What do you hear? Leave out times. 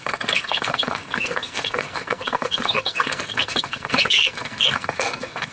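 A crowd of young free-range chicks peeping continuously in a fast, overlapping chatter, with a few sharp knocks now and then.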